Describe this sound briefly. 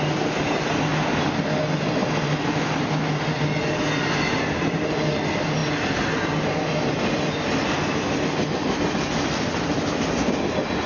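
CSX freight train of autorack cars rolling past at speed: a steady loud rumble and clatter of steel wheels on the rails, with a constant low hum underneath.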